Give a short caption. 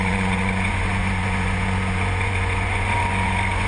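Kolb ultralight aircraft's engine and propeller droning steadily in flight.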